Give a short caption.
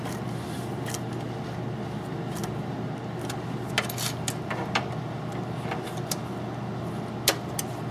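A screwdriver tightening screws into the rear fan mount of a steel computer case.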